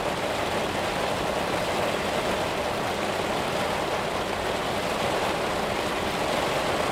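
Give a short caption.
Heavy rain pouring down, a steady, even hiss that does not let up.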